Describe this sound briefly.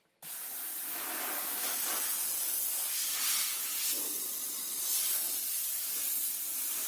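Enrich Fogger 6 bed bug sprayer hissing out its spray in two long bursts.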